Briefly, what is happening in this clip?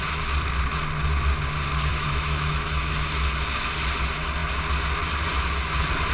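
Car driving along at a steady speed, heard from on board: the engine runs at a low, even note under a constant rush of wind and road noise.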